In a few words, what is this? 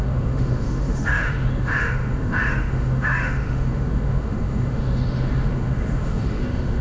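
bird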